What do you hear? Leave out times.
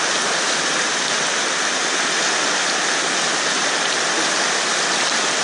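A shallow, rocky trout stream running steadily over stones and riffles.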